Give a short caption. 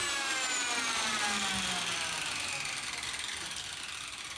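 Lamello Zeta P2 slot cutter starting up with a rising whine and running steadily.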